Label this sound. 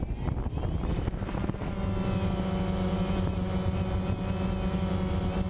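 drone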